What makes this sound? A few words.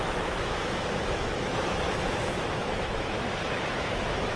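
ocean waves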